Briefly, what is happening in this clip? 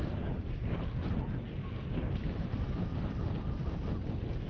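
Wind rushing over an action camera's microphone as a mountain bike rolls down a dirt trail, with tyre noise and frequent knocks and rattles from the bike.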